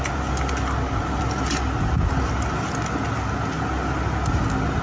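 Kitchen knife slicing raw chicken legs over a stainless steel bowl, with a couple of short clicks about one and a half and two seconds in, over a steady background hum.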